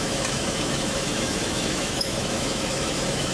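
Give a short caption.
Water mixed with floor stripper rushing from a wall-mounted chemical dispenser's hose into a plastic mop bucket.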